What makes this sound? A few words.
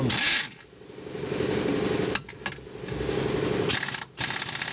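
impact wrench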